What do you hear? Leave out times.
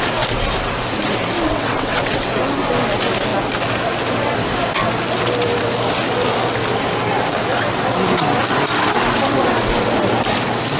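Hotteok frying in shallow oil on a flat street-stall griddle, a steady sizzle, with a few sharp clicks of metal tongs and presser discs.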